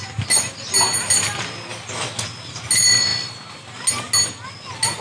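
A puppy and an adult dog play-fighting, with a string of short, high-pitched yelps and squeals and a lower, drawn-out call near the end.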